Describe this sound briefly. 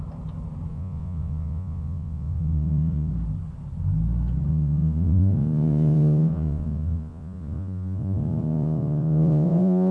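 BMW E30 with a swapped-in M60B40 4.0-litre V8 and a custom stainless dual exhaust (X-pipe, Powersprint mufflers), heard from behind as it pulls away. A low rumble first.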